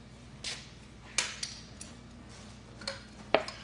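About six short, hard plastic clicks and knocks, unevenly spaced, from three-quarter-inch PVC pipe and fittings being handled and pushed together while dry-fitting a condensate drain line. The sharpest knock comes a little past three and a half seconds in.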